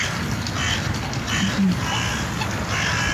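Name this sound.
duck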